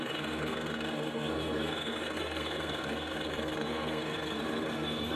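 A group of small street and trail motorcycles running together at idle, their engines blending into one dense, steady rattle.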